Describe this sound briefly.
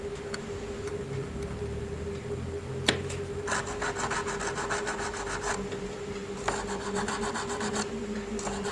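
Needle file scraping along the die-cast metal body of a Matchbox Ferrari Testarossa in four bouts of quick strokes, with short pauses between. A few sharp clicks.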